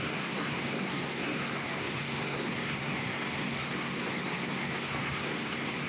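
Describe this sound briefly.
Steady, even rush of water falling and spattering onto a koi pond's surface.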